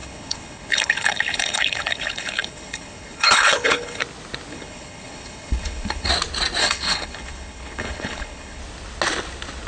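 A lidded metal pot hung on a pole over a campfire is shifted, its water sloshing, with a loud clattering knock of metal and wood about three and a half seconds in. Then a blade scrapes and strikes dry branches as they are trimmed, with one sharp chop near the end.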